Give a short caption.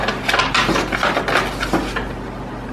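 Paper rustling and crinkling as a folded white sheet is opened and handled, in a string of short rustles and light clicks over a faint steady hum.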